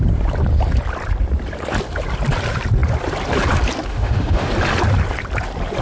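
Wind buffeting the microphone, a low, uneven rumble.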